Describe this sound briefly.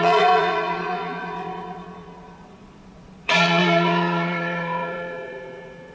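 Church bells of a five-bell Ambrosian peal tuned E, F♯, G♯, A and B, struck one at a time in an unhurried, uneven tune (a 'concerto'), each stroke ringing on and dying away.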